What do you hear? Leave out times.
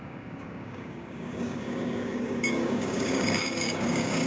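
Wood lathe running, with a turning tool scraping and cutting the spinning wood in a hissing rasp over the steady motor hum.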